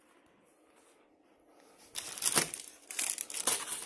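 Crinkling, rustling noise in two loud bursts, starting about halfway in after a quiet stretch.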